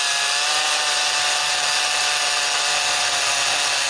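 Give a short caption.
Echo DCS-5000 56-volt cordless chainsaw with a low-profile Oregon S62 chain on a narrow 18-inch bar, running at full speed while cutting down through a log in one long steady cut.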